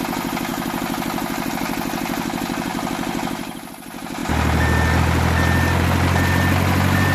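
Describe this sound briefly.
Small tractor-engine sound starting up.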